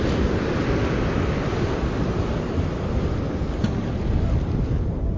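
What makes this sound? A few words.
wind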